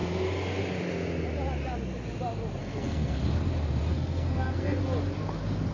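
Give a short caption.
A loaded light cargo truck's diesel engine pulls up a steep dirt grade.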